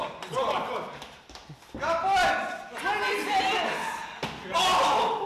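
Several people shouting and calling out encouragement, with a few sharp thuds of boxing gloves landing during a sparring round.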